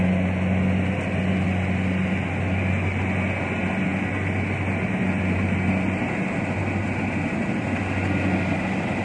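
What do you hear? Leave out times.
Kubota crawler combine harvester running steadily under load while cutting and threshing rice: a constant engine drone with a steady rush of machinery above it.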